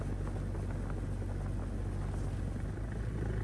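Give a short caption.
Cessna 172's piston engine and propeller running as the plane taxis across grass, heard from inside the cabin.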